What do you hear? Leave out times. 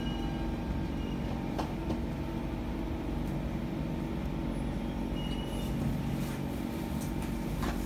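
Inside a C651 MRT train car pulling slowly along the platform: a steady low hum of the train's motors and air-conditioning with a few faint ticks.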